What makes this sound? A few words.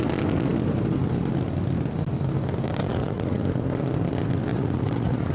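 rocket engine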